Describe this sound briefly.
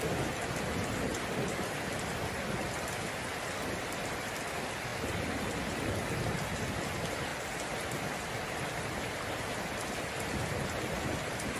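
Heavy rain falling steadily.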